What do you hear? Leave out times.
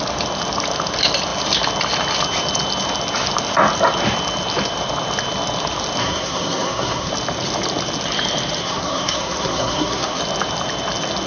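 Butter seafood-boil sauce simmering in a stainless steel pot, a faint steady bubbling.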